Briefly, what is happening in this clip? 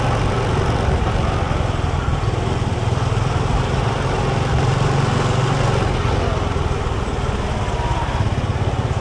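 Steady motor-vehicle and road traffic noise: a continuous low engine hum under an even rush of road noise.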